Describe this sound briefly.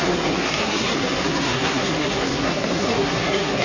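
Freight train of Eas high-sided open wagons rolling past, the wagons' wheels running steadily on the rails.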